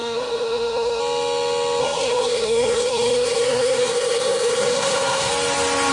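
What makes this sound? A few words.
train horn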